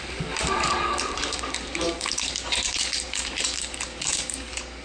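Plastic wrapper of a Toxic Waste sour hard candy crinkling as it is picked open by hand, a run of quick irregular crackles.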